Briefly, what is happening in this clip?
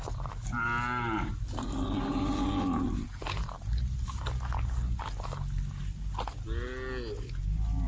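A herd of zebu cattle mooing, several long, drawn-out calls.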